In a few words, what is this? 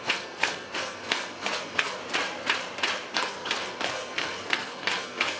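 thunder sticks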